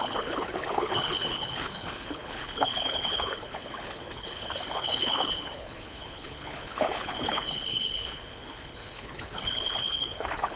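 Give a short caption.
Library swamp ambience: a steady, high, pulsing insect trill.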